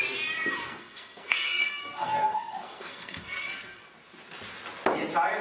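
A series of high-pitched, meow-like vocal calls, some gliding down in pitch, separated by short pauses. A louder voice-like sound comes in near the end.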